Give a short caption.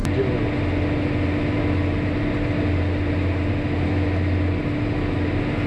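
Heavy diesel farm machinery running steadily with a deep engine drone.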